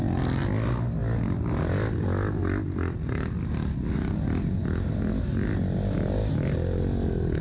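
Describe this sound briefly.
Honda CRF450X's single-cylinder four-stroke engine working under constantly changing throttle, the revs rising and falling.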